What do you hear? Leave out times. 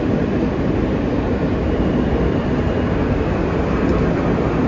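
New York City subway car running through a tunnel, heard from inside the car as a steady, dense rumble while it pulls into a station.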